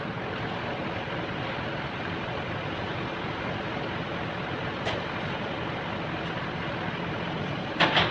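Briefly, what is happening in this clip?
Truck engine running steadily to power a truck-mounted crane's hydraulics.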